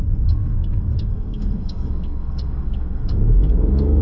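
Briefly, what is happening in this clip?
Toyota Aygo's 1.0-litre three-cylinder petrol engine heard from inside the cabin, accelerating with its pitch rising in steps through the gears over steady road rumble.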